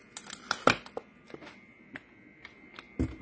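Light handling noises: scattered small clicks and crinkles, with a sharper click about half a second in and a soft low thud near the end.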